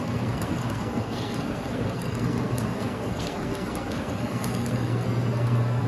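N-scale model train running along its track: a steady rumble with faint light clicks and a low hum that grows louder near the end.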